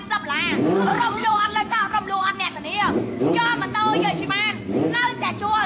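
Speech: a voice talking quickly, rising and falling widely in pitch, in short phrases with brief gaps.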